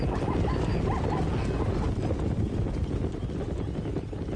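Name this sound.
hoofbeats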